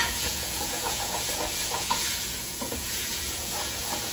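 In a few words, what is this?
frying sausage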